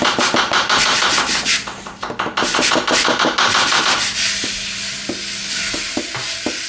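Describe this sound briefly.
Brooms sweeping a tiled floor and a sponge scrubbing a tabletop, played as rhythmic percussion in quick repeated brushing strokes.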